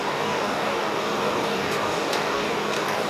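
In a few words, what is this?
fan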